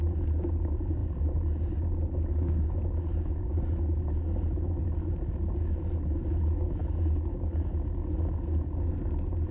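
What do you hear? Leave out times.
Steady low rumble of a mountain bike being ridden over a dirt track, heard through an action camera riding along with it: wind and trail vibration on the microphone.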